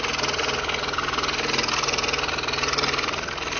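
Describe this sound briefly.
Scroll saw running, its fine blade stroking rapidly up and down as it cuts through a thin wooden puzzle board: a steady, fast mechanical chatter.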